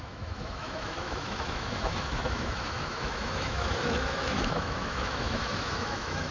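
Steady engine and road noise of a moving motorbike or scooter, with wind rumbling on the microphone.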